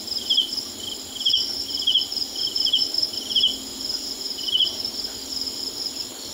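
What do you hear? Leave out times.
Night insects chirping faintly.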